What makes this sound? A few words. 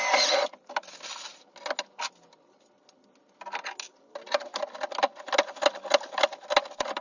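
tool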